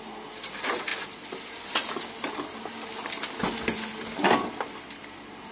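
Kobelco EC220E excavator at work: a string of sharp clattering knocks and crackles from about a half to four and a half seconds in, loudest near the end of them, like dirt and stones tumbling from the bucket, over a steady engine hum.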